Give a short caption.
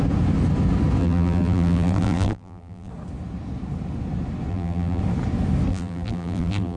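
Cabin noise of an Airbus A380 with Rolls-Royce Trent 970 engines on its landing roll: a loud low rumble with a steady thin whine and a few light knocks.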